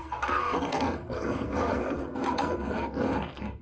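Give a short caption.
Plastic toy cars rolled and pushed across a wooden tabletop, their wheels rubbing and scraping in irregular strokes.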